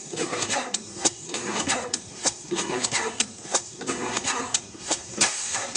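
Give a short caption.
15 HP St. Mary's sideshaft hit-and-miss gas engine running, a steady rhythmic clatter of its mechanical valve gear and drop-cam igniter.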